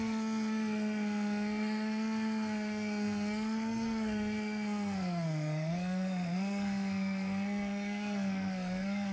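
Chainsaw running at full throttle as it cuts through a conifer trunk. Its pitch sags twice about halfway through as the chain bites harder, then picks up again and stops just before the end.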